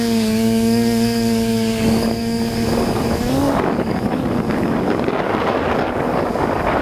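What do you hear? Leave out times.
Electric motors and propellers of a TBS FPV multirotor drone, heard through its onboard camera: a buzzing hum whose pitch follows the throttle.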